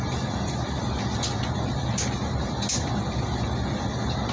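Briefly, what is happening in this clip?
Passenger train running, heard from inside the carriage.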